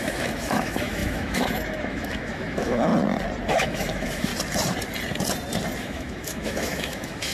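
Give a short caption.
A few knocks and scrapes as a delivery backpack is handled and swung up onto a person's back, over steady street traffic noise.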